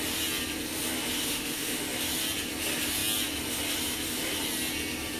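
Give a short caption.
Electric hair clippers running with a steady buzz while cutting through long hair as a head is shaved down.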